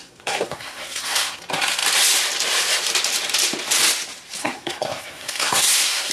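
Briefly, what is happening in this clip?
Baking paper rustling and crinkling as sheets are handled and cut to size, in several stretches, with a few light knocks on the bench.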